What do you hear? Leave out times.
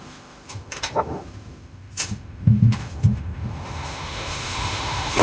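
Eight sharp gunshots echoing in an indoor range, irregularly spaced.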